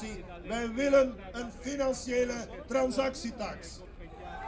Brussels, Manifestation in front of Electrabel.
Manifestation devant Electrabel.